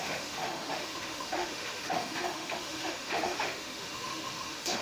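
Potato pieces frying in hot oil in a metal kadai, with a light sizzle and the soft scrape of a slotted spoon stirring them. A single sharp metal clink near the end.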